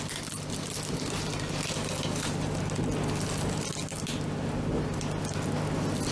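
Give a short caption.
Crisp, flaky baked Sivas katmer being torn apart by hand.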